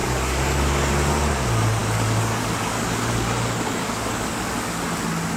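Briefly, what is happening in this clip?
Street traffic as trams pass close by.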